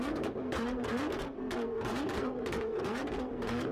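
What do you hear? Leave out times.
Nissan GT-R R35's twin-turbo V6 through a straight-piped Armytrix exhaust, revved over and over in quick blips while the car stands still, its pitch rising and falling each time, with sharp pops all through.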